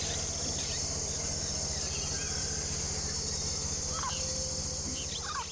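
Dusk nature chorus: insects keep up a steady high chorus over a low, fast pulsing drone. A few short bird chirps come through about two, four and five and a half seconds in. The whole chorus fades out near the end.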